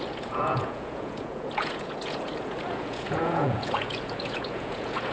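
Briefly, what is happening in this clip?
Beaver kits crying in short, whining calls.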